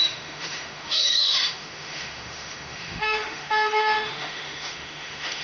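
A kitten gives one short, high-pitched meow. About two seconds later a vehicle horn honks twice in quick succession in the background.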